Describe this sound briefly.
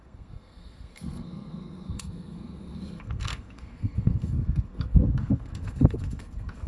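Hands rummaging through camping gear: rustling bags and packets.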